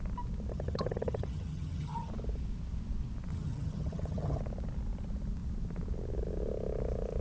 Malton, UK - frogs and toads ...
common frogs and common toads in a garden pond ... xlr sass on tripod to zoom h5 ... time edited unattended extended recording ... central heating clicking on and off ... bird call ... redwing ...
England, United Kingdom